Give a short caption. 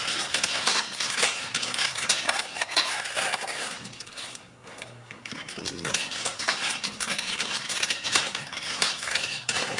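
Quarters clinking and rattling in a coin pusher arcade machine: a dense, continuous run of small metallic clinks as coins drop onto and slide across the moving shelf. A low steady hum runs underneath.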